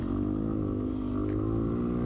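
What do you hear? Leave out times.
Yamaha WR250R's single-cylinder four-stroke engine under way.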